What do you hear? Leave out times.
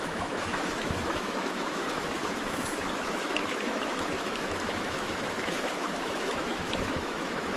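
Small creek flowing steadily with a good amount of water: a constant sound of running water.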